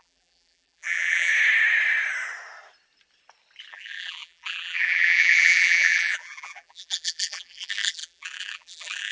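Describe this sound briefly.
Ashy-faced owl (Tyto glaucops) screeching.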